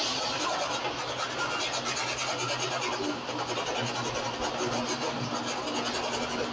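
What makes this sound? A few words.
paintbrush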